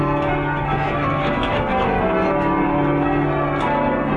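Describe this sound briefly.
A ring of many church tower bells rung full-circle by a band, each bell struck in turn so the strikes follow one another in a steady stream and their ringing overlaps.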